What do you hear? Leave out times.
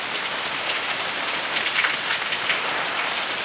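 Heavy typhoon rain falling steadily as a dense hiss, with many sharp taps of individual drops striking close by.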